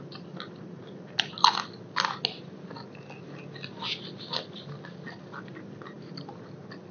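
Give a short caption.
A person biting and chewing crunchy fresh raw vegetables, with scattered sharp crunches.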